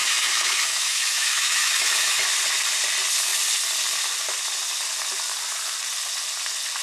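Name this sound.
frying oil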